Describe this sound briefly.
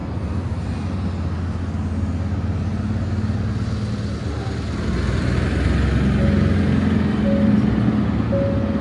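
Road traffic on a city street: car and lorry engines running as vehicles pass.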